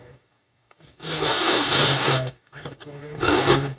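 A person slurping instant ramen noodles into his mouth: a long slurp of about a second and a half, then a shorter one near the end.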